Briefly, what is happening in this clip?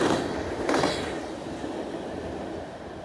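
New York & Atlantic freight train passing.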